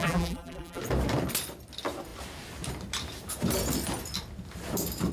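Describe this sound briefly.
An office door opening, with a string of short knocks and thuds as people move about in a small room.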